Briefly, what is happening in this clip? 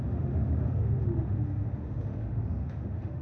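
City bus heard from inside the cabin while driving.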